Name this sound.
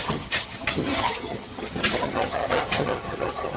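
dog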